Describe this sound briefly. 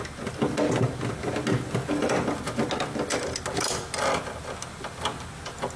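Small clicks and scrapes of hand work on a gas furnace's hot surface igniter mounting: its screws being undone at the metal burner bracket.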